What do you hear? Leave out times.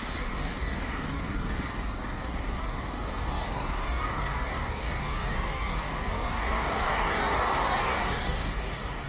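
Four jet engines of a Boeing 747-400F freighter spooling up to takeoff power.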